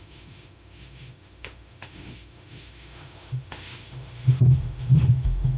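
Graphite scratching and rubbing across a large sheet of brown paper as lines are drawn, with a few sharp ticks. Low thumps come in near the end and are the loudest sound.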